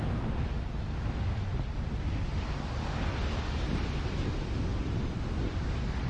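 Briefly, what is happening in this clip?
Small waves washing up a sandy beach, with wind buffeting the microphone in a steady low rumble.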